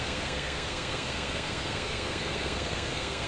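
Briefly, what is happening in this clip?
Helicopter in cruising flight heard from inside the cabin: a steady drone of turbine and rotor with rushing airflow noise.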